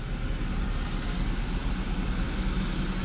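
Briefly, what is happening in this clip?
Car running in slow traffic, heard from inside the cabin: steady engine and road rumble.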